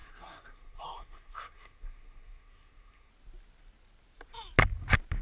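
A young child's high voice making a quick run of short rising-and-falling sounds, like babbling giggles. Near the end come several loud thumps and bumps on the body-worn camera's microphone as it swings.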